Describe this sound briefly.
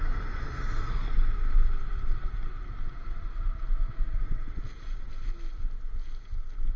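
Wind buffeting the microphone of an electric scooter moving at speed.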